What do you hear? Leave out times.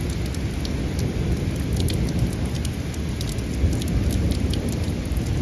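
Heavy thunderstorm rain pouring, with close raindrops ticking and a low rumble of thunder underneath.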